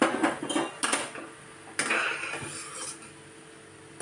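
Metal spoon clinking and scraping against a kadhai while stirring a thin masala gravy that has just had boiling water added. A quick flurry of clinks in the first second or so, then a few single knocks about a second apart.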